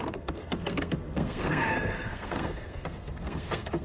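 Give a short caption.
Knocks, clicks and a short creak from a fishing kayak and its gear being handled and maneuvered, over a low wind rumble on the microphone.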